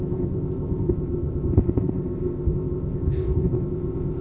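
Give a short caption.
Cabin noise inside an Airbus A320 taxiing: a steady droning hum over a low rumble from the engines at idle and the aircraft rolling.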